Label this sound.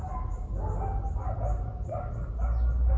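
dog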